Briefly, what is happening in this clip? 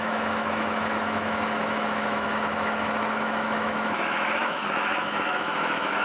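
Heavy diesel truck engines running through several abrupt shot changes.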